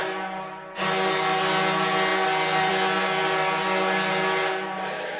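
Detroit Red Wings arena goal horn blowing: a sustained air-horn blast that cuts off about half a second in, then a second long blast of about four seconds that fades away near the end.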